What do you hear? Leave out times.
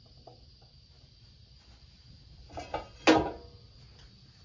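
Metal cookware clinking and clattering: a steel pot lid and a metal spoon knocking and scraping against a steel bowl and pot.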